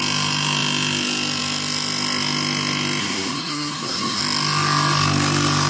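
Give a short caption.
Semi-automatic optical lens edger running: its motor hums steadily while a clamped spectacle lens turns against the grinding wheel.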